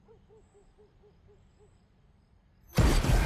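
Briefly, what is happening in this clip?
Night ambience of insects chirping steadily, with a few faint sharp clicks and two short runs of falling notes.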